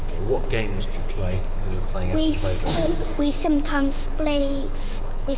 Playground talking games with 1/2H
UK, 8 March 2011, ~11:00